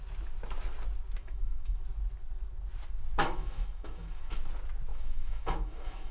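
Knocks and faint taps in a small room: two sharp knocks about two seconds apart, the first the loudest, over a steady low rumble.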